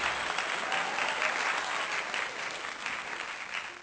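Applause, a dense crackle of many hands clapping that dies away gradually toward the end.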